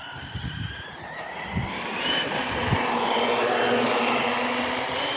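Traxxas Sledge RC monster truck's brushless electric motor whining as it drives, its pitch gliding up and down with the throttle, and the whine and rush getting louder through the middle. There are two dull thumps, about one and a half and two and a half seconds in.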